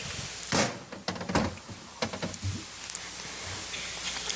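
A door thunks shut about three-quarters of a second in, followed by a softer bump and a few light knocks.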